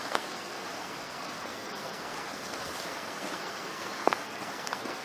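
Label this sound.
stream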